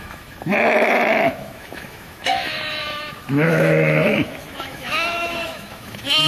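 Sheep and goats of a flock bleating, about five separate calls, the loudest about half a second in.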